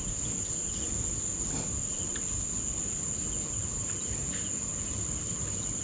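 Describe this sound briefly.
Crickets trilling in one steady, high-pitched drone, with a fainter, lower trill beneath it.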